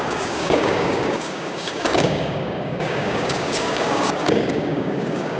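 Three sharp slaps of aikido breakfalls on interlocking foam mats as partners are thrown, over a steady hall ambience.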